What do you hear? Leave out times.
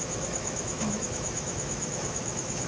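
Crickets chirring at night in one unbroken, high-pitched trill.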